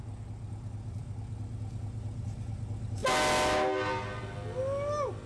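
Truck-mounted Air Horns of Texas train horn blasting once, about three seconds in: a short, very loud chord of several notes lasting about half a second, over a steady low hum. A rising-and-falling whoop follows a second later.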